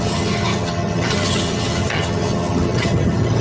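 Electric hob humming steadily as it heats a frying pan. A sharp tap about one and a half seconds in and a few light knocks near the end come from a wooden spatula against the pan.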